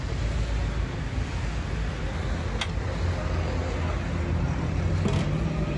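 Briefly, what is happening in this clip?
Steady low rumble of street traffic, with three short sharp metallic clinks, a steel ladle knocking against the serving tray and bowl as broth is ladled out.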